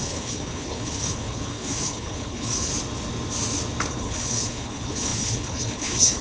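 Long-handled broom sweeping a paved floor: its bristles scrape stroke after stroke, about one stroke every three quarters of a second. A steady low hum runs underneath.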